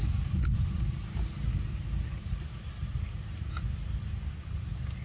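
Steady high-pitched drone of insects, over a low rumble, with a faint click about half a second in.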